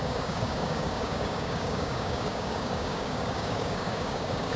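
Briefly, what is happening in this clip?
Steady rush of fast-flowing river water tumbling over a weir, an even noise without breaks.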